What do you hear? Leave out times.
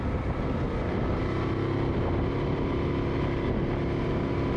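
Vehicle engine running steadily, heard from on board while driving an off-road trail.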